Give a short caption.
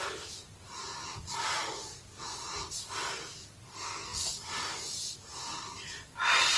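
A woman's heavy breathing while exercising: a steady run of short, faint puffs of breath.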